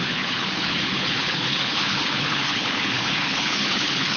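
Model train running on a model railway layout: a model diesel locomotive and its freight wagons rolling along the track, a steady whirring rush of motor and wheels on rails, growing slightly louder as the train comes close.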